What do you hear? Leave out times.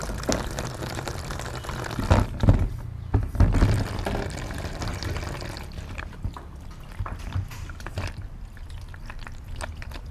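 Water pouring from a bamboo pipe into a plastic basin while cucumbers are rubbed and washed in it, with a few louder splashes.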